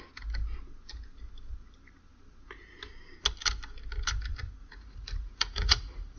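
Typing on a computer keyboard: an irregular run of key presses, with a few louder strikes in the second half.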